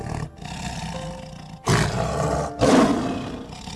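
A tiger roaring: two loud roars, each about a second long and one right after the other, a little under two seconds in, over a low rumble.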